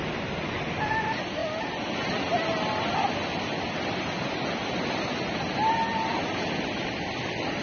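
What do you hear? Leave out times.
Muddy floodwater rushing fast down a stream channel: a steady, loud rush of water.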